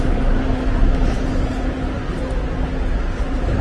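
Steady low rumble of city street traffic, with a faint constant hum.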